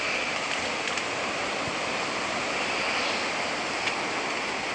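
Steady outdoor background hiss with no distinct source, broken by two faint clicks about a second in and near the end.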